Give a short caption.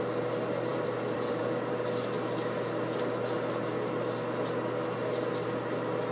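Steady machine hum with a constant mid-pitched tone, unchanging throughout, with faint intermittent rustling on top.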